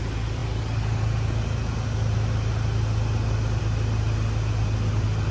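Steady low machine hum with an even hiss underneath, holding at a constant level.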